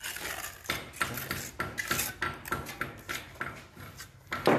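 Small steel trowel scraping and tapping wet mortar against a stone set into a wall: a run of short scrapes and clicks, with a louder knock near the end.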